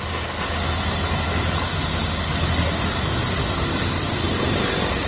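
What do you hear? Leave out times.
Wood lathe running steadily with a low motor hum while a hand-held turning chisel cuts grooves into a spinning wooden cylinder, giving a continuous scraping hiss of wood being shaved.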